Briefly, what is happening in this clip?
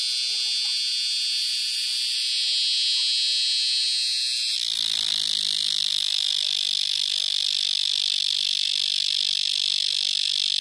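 Cicada calling: a loud, continuous, high-pitched buzz.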